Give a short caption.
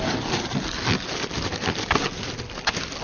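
Ice clattering and knocking as it is handled and tipped into a fish hold of seawater on a boat.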